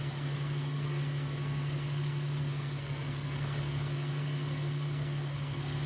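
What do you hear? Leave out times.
Jeep Wrangler YJ engine idling at about 800 RPM while it drives a belt-driven onboard air compressor, a converted Sanden A/C compressor, filling a tire through an inflator chuck. A steady, even drone that does not change.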